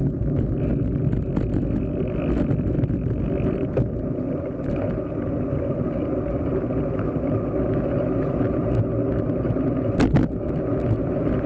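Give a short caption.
Wind buffeting a handlebar-mounted camera's microphone, together with road rumble and rattle from a moving bicycle.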